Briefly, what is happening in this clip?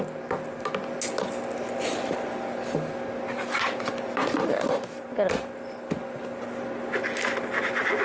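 Spoon scooping loose birdseed, with irregular clicks and scrapes of the spoon against the seed container and the seed rattling, over a steady low hum.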